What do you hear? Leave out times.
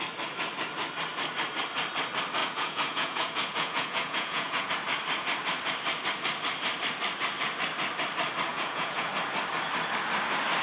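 Steam locomotive SNCF 141.R.1244, a two-cylinder 141 R Mikado, working under steam with a steady run of rapid exhaust chuffs.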